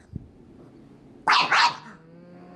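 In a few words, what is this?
dog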